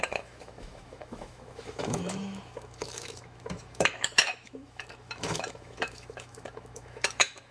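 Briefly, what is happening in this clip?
Steamed quahog shells and a metal utensil knocking and clinking against a stainless steel stockpot as the opened clams are lifted out, in many irregular clatters with short ringing, over a steady low hum.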